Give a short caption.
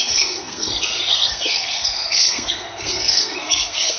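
Rainbow lorikeets chattering and screeching, many shrill calls overlapping without a break.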